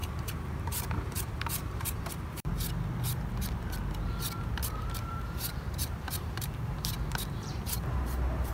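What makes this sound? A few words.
vegetable peeler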